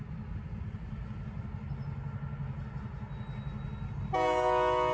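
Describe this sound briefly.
Diesel switcher locomotive running with a steady low rumble as it pulls boxcars.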